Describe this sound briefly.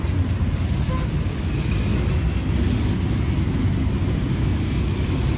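Battered banana pieces deep-frying in a large wok of hot oil: a steady sizzle over a continuous low rumble, with scattered light metallic clicks of a wire skimmer against the wok.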